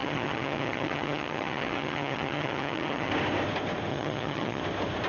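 Nordberg LT1213 track-mounted mobile impact crusher running while fed by an excavator: steady, dense machinery noise. A steady hum in it drops out about three and a half seconds in, and the noise is slightly quieter after that.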